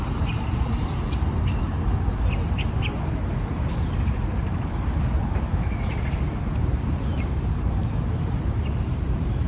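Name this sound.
insect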